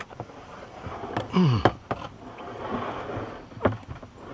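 Kayak hull bumping and scraping against a fallen log lying in the water. Two sharp knocks, a stretch of scraping and splashing in the middle, and a short low groan that falls in pitch about one and a half seconds in.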